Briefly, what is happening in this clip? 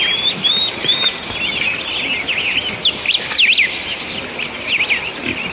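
Small birds chirping and singing in short repeated notes and quick whistled sweeps.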